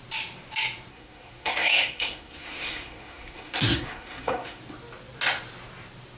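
Scattered metallic clinks and light knocks of small metal hardware and a screwdriver being handled, about nine irregular taps, with a heavier knock a little past the middle.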